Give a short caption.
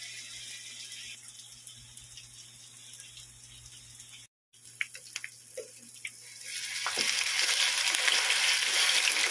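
Tofu frying in hot oil in a nonstick pan, sizzling.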